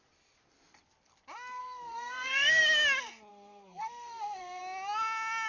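Domestic cat yowling in a fight standoff: after a quiet start, two long drawn-out wails, the first rising to a loud peak about halfway through and sliding down again, the second steadier and a little quieter. This is the threatening caterwaul of two tomcats squaring off before or between blows.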